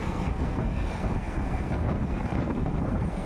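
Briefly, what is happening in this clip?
Airbus H145 helicopter running on the ground with its rotors turning: a steady turbine whine.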